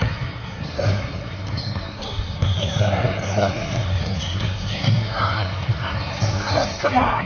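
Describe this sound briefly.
Basketball dribbled and bouncing on a hardwood gym floor, with the indistinct voices of players and spectators echoing in a large gym.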